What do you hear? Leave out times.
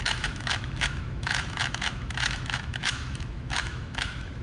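A 3x3 Rubik's cube being turned quickly by hand, its plastic layers clicking in rapid bursts through the last step of the solve. The clicks come in runs.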